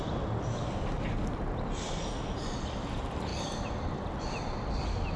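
A baitcasting reel (Daiwa CR80) being cranked through a retrieve, its gears whirring faintly in short spells, over a steady low rumble.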